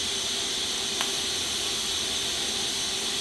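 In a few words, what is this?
TIG welder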